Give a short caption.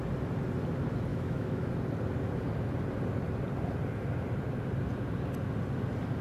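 Steady low rumble of a large bulk carrier under way, heard across open water.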